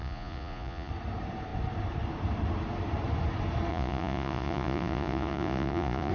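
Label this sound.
freight train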